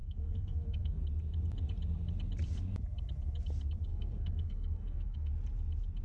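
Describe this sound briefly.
Road rumble inside a moving car's cabin: a steady deep drone of tyres on the road.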